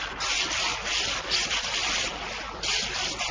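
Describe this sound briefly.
Noise of a large crowd: a dense, rough hiss-like din that rises and falls, with no clear voices standing out.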